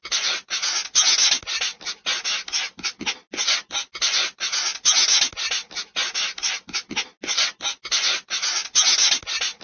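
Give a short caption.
Felt-tip whiteboard marker rubbing across paper in many short strokes with brief gaps between them, tracing over the lines of a drawing.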